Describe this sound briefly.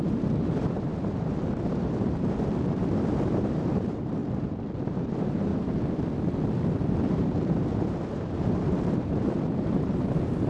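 Car driving along a gravel road: a steady low rumble of tyres and engine with wind buffeting the microphone.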